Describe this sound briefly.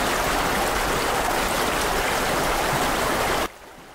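Steady rushing noise like running water or static.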